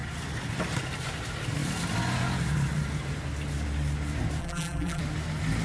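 Motor vehicle engines in passing road traffic, a steady low rumble that rises and falls slightly in pitch.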